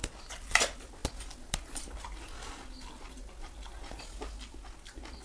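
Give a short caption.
Apple being bitten and chewed, with wet crunching.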